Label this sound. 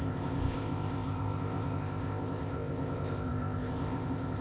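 boat engine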